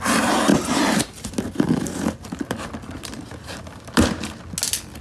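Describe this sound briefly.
Scissors slitting the packing tape on a cardboard shipping case, with tape tearing and cardboard scraping.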